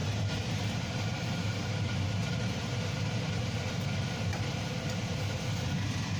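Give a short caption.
Steady low machine hum with an even hiss over it and a few faint clicks.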